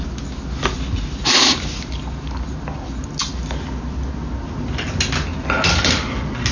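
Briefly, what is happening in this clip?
Handling noises at a drawing table in a quiet room.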